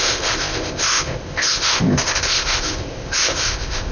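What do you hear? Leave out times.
Pen strokes on a paper drawing pad.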